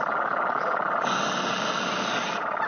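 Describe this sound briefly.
Indistinct chatter of several people talking at once.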